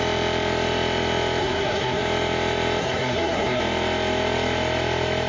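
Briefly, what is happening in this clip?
Bostitch pancake air compressor's motor and pump running steadily, refilling the tank toward its 150 psi cut-out.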